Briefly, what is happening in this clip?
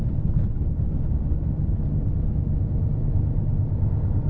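Isuzu Gala III coach with its 12PE1 V12 diesel, heard from inside the bus while driving along at a steady pace: a constant low engine drone with a faint whine above it.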